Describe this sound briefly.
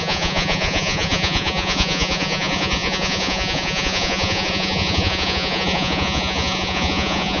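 Single-cylinder stationary diesel engine driving a sawmill, running with a fast, regular thump.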